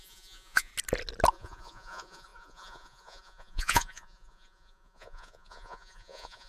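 Water splashing and sloshing as someone wades waist-deep through a canyon stream. There are several sharp loud splashes about half a second in and again about three and a half seconds in, with gurgling around the camera as it dips to the water surface.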